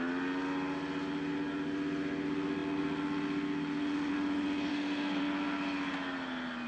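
The Wood Stork's 100 hp 2SI AMW two-stroke engine and propeller running hard as the plane rolls across grass. The engine note climbs slightly in the first half-second, holds steady, then eases back near the end.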